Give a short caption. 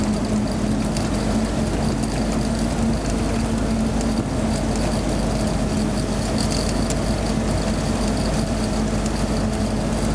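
Hotchkiss M201 jeep's four-cylinder side-valve engine running steadily on the move, heard from the driver's seat over a constant low road and wind rumble.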